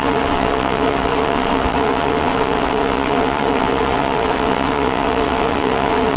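Rack server cooling fans running: a steady whir with a constant hum and a faint high whine in it.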